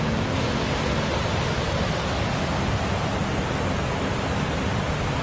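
Steady rushing of a river pouring over a broad waterfall of stepped rock ledges, an even, unbroken wash of water noise.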